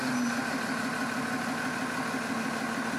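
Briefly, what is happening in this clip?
1994 Hyster H12.00XL forklift's Perkins diesel engine running.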